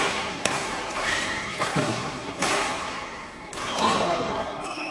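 Badminton rally: sharp racket strikes on the shuttlecock and footfalls on the court, spaced under a second to a second and a half apart, echoing in the hall.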